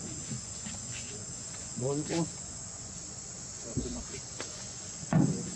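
Steady high-pitched chorus of insects, with a brief voice-like call about one and a half seconds in. A single sharp knock comes near the end and is the loudest sound.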